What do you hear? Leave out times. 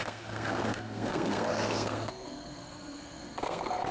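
Skateboard wheels rolling over a concrete driveway in about four runs, each with sharp clacks of the board hitting the concrete and a low metal flat rail as tricks are tried.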